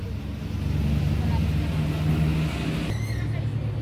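A motor vehicle's engine running close by: a steady low rumble that grows louder about a second in and eases back a little near the end.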